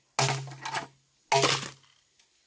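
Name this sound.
bamboo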